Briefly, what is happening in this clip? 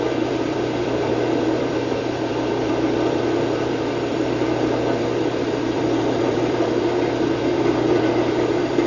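Band saw with a 3/16-inch blade running steadily while cutting spalted wood.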